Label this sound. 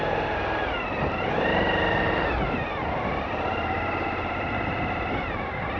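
motorcycle engine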